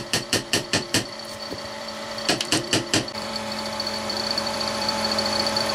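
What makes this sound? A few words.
chisel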